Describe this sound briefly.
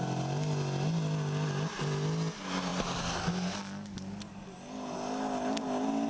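Rally car engine revving hard through the gears on a snow stage.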